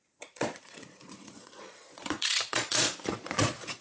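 Cardboard shipping box being cut open along its taped seam with a utility knife, a sharp click about half a second in, then its flaps pulled and folded open with a run of loud cardboard scrapes and crackles.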